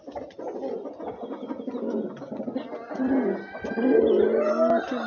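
A mother hen's low, murmuring clucks to her chicks, running on without a break and turning into longer drawn-out calls in the last couple of seconds.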